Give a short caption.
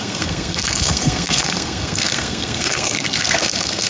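Water dripping and pattering onto a banana leaf as wet mushrooms are squeezed and handled, heard as faint scattered splashes and small clicks.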